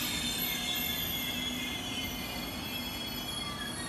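Train of InterCity passenger coaches rolling past along the platform track: a steady rumble of steel wheels on rail with a few thin high tones over it, slowly getting quieter.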